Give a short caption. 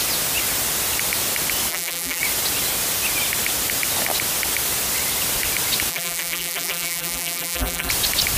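Open-field outdoor ambience.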